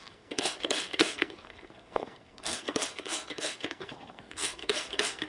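Hand-held pump spray bottle squirting mist onto a leather boot, in three bursts of several quick sprays each.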